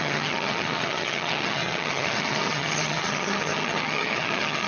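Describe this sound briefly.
Electric bumper cars running across a metal-strip floor: a loud, steady whirring din.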